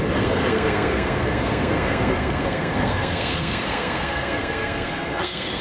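Paris Métro MF67 steel-wheeled train heard from inside a car pulling into a station, with a steady rumble of wheels on rail. Bursts of high hissing come in about three seconds in and again near the end, with a brief high-pitched squeal just before the second.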